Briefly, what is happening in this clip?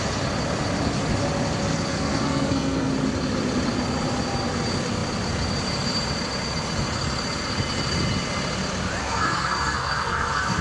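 Ford F750 bucket truck running, with its hydraulics working the Versalift VN50I aerial boom as it folds and swings out: a steady engine and pump drone.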